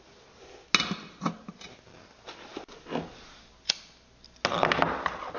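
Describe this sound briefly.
Workbench handling sounds: clinks and knocks of metal hand tools and glass on a wooden bench, with a few short scraping strokes, as leather-edge burnishing tools are set up.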